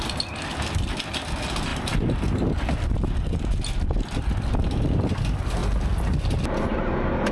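Strong wind buffeting the microphone, a loud, gusty low rumble with a few scattered knocks. About a second before the end it gives way to a duller, steadier low rumble.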